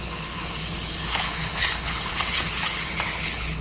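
Amusewit battery-powered electric pepper grinder running for nearly four seconds: a steady small-motor whir with scattered sharp cracks as the peppercorns are ground, stopping near the end.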